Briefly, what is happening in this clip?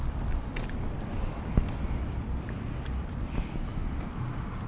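Bicycle rolling over parking-lot asphalt: a low rumble of tyres and wind on the microphone.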